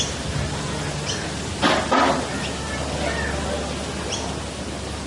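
Two sharp knocks about a quarter second apart, about two seconds in, over faint short bird chirps that come every second or so.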